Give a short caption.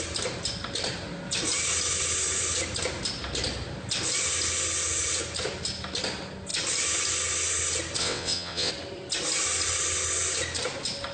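A four-axis CNC engraving machine running a repeating program.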